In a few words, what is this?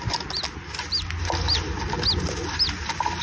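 budgerigar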